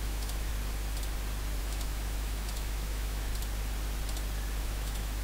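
Computer mouse button clicking faintly about once a second, the clicks of placing line points, over a steady low hum.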